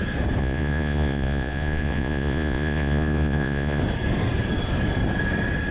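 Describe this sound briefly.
General Electric F110 turbofan engines of Mitsubishi F-2 fighter jets running at taxi power: a steady high whine over a continuous low rumble, with wind buffeting the microphone.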